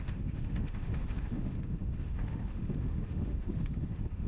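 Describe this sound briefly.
Mountain bike descending a dirt trail: steady wind buffeting on the microphone and tyre rumble, broken by frequent knocks and rattles as the bike goes over bumps.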